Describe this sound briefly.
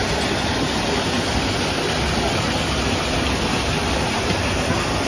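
Steady rushing of water falling and running through rockwork, with a low rumble underneath.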